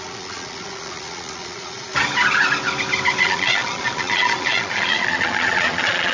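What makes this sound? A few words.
lathe chuck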